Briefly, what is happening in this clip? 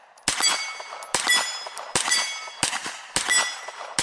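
JP Enterprises GMR-15 9mm pistol-caliber carbine firing a long string of shots.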